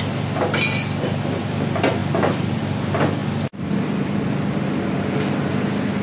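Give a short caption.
Omelette being cooked in a frying pan on a gas stove: a steady hum under the sizzle of beaten egg in hot oil.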